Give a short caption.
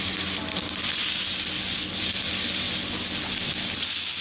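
Roasted venison loin sizzling in a pan of hot butter with garlic and thyme as it is turned with tongs.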